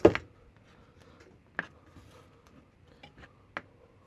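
Handling knocks and clicks as a small wooden block and a metal hollow punch are picked up and set against a paper gasket on a cutting mat. There is one loud knock about a quarter second in, a second near the two-second mark, and a few light ticks later on.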